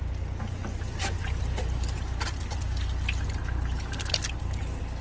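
A boat's engine running with a steady low drone, with wet splashes, trickling water and scattered clicks from water sloshing on the deck.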